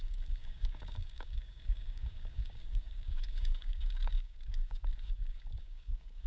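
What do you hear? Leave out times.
Mountain bike being ridden over a rough dirt singletrack, heard from a rider-mounted camera: a constant, uneven low rumble and buffeting with scattered rattles and clicks from the bike jolting over the bumps.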